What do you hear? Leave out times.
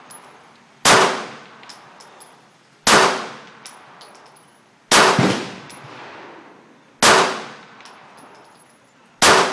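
Semi-automatic pistol fired in slow single shots.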